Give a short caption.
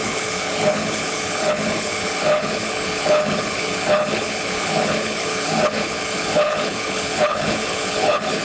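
Small Syil X3 CNC mill's spindle running with a 6 mm end mill cutting metal during adaptive-clearing roughing, a steady whine and hiss of cutting and coolant.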